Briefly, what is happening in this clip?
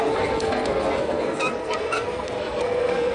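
G-scale model freight cars rolling past on outdoor track: a steady rolling rumble with irregular clicks of wheels over the rail joints and a steady hum underneath.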